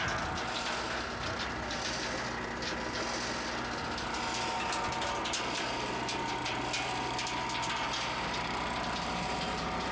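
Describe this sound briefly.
Placer gold wash plant running on gravel: a steady machine drone with a constant whine and a continual scatter of clicks and clatter from stones passing through.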